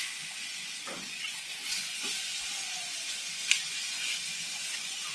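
Steak sizzling faintly as it sears on hot grill grates under a pressing spatula, with a single light click about three and a half seconds in.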